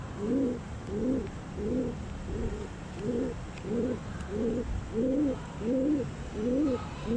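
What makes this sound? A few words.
pigeon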